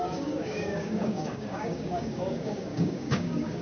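Indistinct chatter of several voices in the background, with two sharp clicks about three seconds in.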